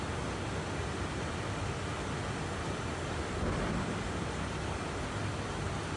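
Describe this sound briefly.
Mesh-belt veneer dryer running: a steady, loud rushing noise from the machine.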